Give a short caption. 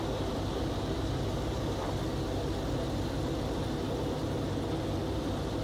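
Nanchang CJ-6 trainer's radial engine and propeller droning steadily in flight, heard from inside the cockpit.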